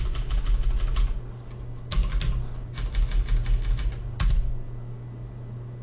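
Typing on a computer keyboard: two quick runs of keystrokes with a short pause between them, then one single louder keystroke about four and a half seconds in.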